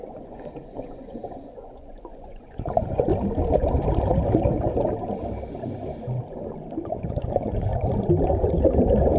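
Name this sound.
water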